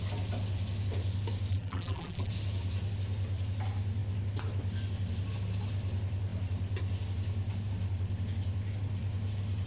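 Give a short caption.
Egg and rice sizzling in a wok as they are stir-fried, with a metal wok ladle scraping and clacking against the pan now and then. Underneath is a loud, steady low hum.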